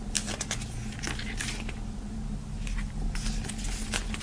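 Pages of a glossy CD booklet being turned by hand: quiet paper rustling with a few light flicks of the pages.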